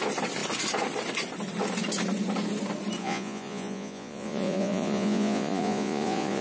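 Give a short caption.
Ambulance engine running, heard from inside the cab.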